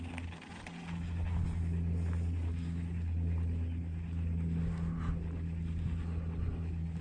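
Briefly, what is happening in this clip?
A steady low engine hum from a motor vehicle running nearby, swelling and easing slightly in loudness.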